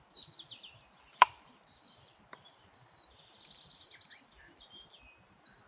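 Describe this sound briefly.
Small knife cutting and coring fruit on a wooden cutting board, giving about seven sharp knocks of the blade against the wood spread through, with birds chirping and trilling throughout.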